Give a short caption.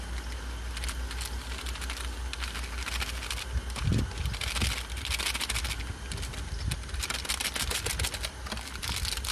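Plastic wrapping and the paper lid of an instant cup-noodle being crinkled and peeled back by hand.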